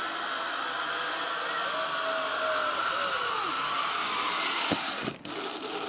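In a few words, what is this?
zip line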